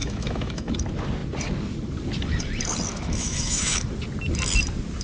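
Wind buffeting the microphone and water sloshing around a kayak at sea, with patches of high hiss that come and go and scattered small clicks and knocks.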